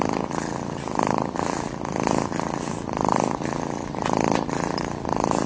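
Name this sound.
cat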